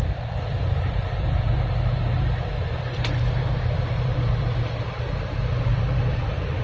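Steady low drone of marine diesel engines with a constant rushing noise over it, as a pilot boat runs past close by. A single short click about two and a half seconds in.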